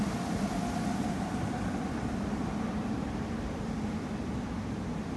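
Steady rumble of a moving vehicle, with a low hum running through it.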